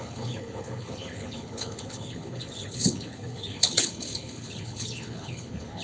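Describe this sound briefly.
Birds chirping in the background, with several sharp taps or clicks.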